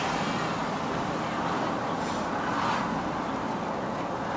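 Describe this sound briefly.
Steady road and engine noise from inside a moving vehicle on a busy avenue.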